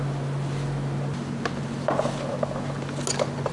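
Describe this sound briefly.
A handful of sharp clicks and light taps of plastic engine-bay parts being handled by gloved hands.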